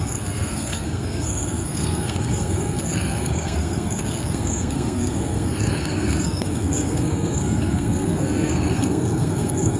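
Distant jet airliner climbing out after takeoff, a low rumble that grows slowly louder. Insects chirp throughout in a steady high-pitched pulsing rhythm.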